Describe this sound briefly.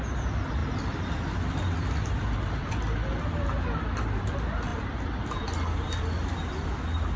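Keeshond puppy chewing a crispy dried chicken foot, with faint irregular crunches and clicks, over a steady low outdoor rumble and occasional bird chirps.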